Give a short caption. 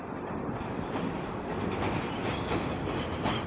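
Subway train pulling into an elevated station: a steady rumble of the cars.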